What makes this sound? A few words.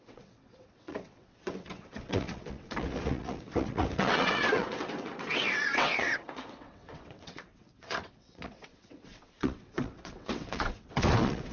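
cat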